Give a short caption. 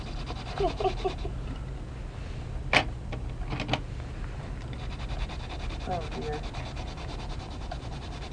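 Pencil scratching over a paper card in short strokes, faint and steady, stopping for a while mid-way.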